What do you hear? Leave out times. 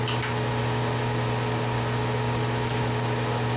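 Steady low hum of room noise, with a few faint brief ticks.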